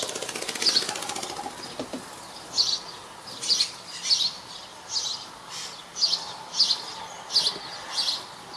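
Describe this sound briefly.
Eurasian collared dove bathing, flicking its wings in shallow water.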